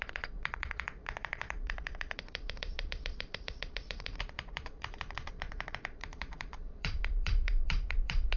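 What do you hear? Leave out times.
AULA F75 gasket-mount mechanical keyboard with lubed 45-gram Reaper linear switches being typed on fast, a dense run of keystrokes.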